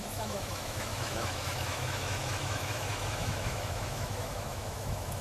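Distant diesel train engine running with a steady low hum, under an even hiss of outdoor air.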